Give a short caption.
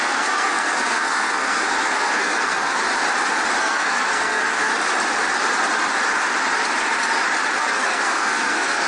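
Large congregation praying aloud all at once: many voices blend into a steady, even wash of sound in which no single voice stands out.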